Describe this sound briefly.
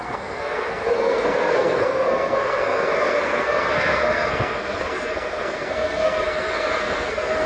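Twin turbofan jet airliner on its takeoff roll, engines at high thrust.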